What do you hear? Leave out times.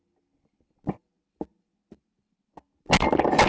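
Shotgun fired in quick strings.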